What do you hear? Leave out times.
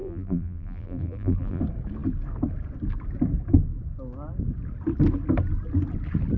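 Small wooden outrigger canoe afloat on the sea: water slapping and splashing against the hull in irregular knocks, with wind buffeting the microphone.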